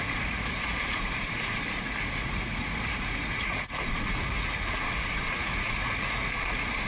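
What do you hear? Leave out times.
Water rushing along and slapping against the hulls of an A-class catamaran sailing upwind through small chop, with frequent short, sharp slaps and knocks.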